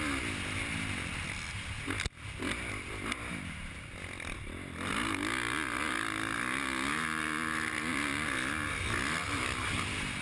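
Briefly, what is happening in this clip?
Dirt bike engine heard close from the rider's helmet camera, revving hard up and down as the throttle is worked through the turns.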